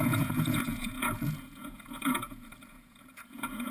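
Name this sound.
iceboat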